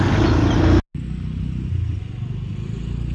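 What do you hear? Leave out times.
Motor scooters and motorcycles riding past one after another, their engine note rising and falling as each goes by, in several separate takes that cut in and out abruptly.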